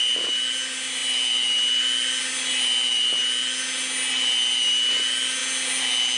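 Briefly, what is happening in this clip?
Electric hand mixer running at a steady speed, its beaters whisking eggs into creamed butter and sugar.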